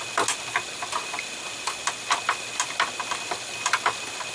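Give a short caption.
Irregular small clicks and ticks from a hand screwdriver turning small screws into a scale model's plastic interior parts.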